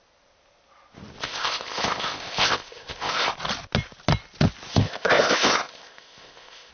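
Footsteps crunching in deep snow, starting about a second in, with a few sharp cracks in the middle, and dying away about five and a half seconds in.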